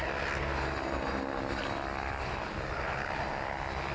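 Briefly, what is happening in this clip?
Radio-controlled 3D helicopter flying at a distance, its rotor and motor sound rising and falling.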